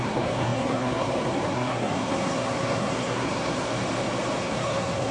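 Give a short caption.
Steady, even rushing noise of jet engine and airflow heard inside the cockpit of an IAI Kfir fighter in flight.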